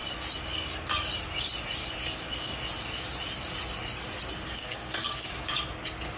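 A metal spoon stirring a soupy mix of chicken broth, mashed squash and egg in a pot, a steady swishing and scraping with a few light clinks against the pot.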